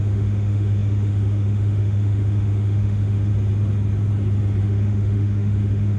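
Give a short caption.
Cabin noise of a Bombardier Q400 turboprop on approach with the landing gear down: the propellers' steady, loud low drone over a rushing hiss.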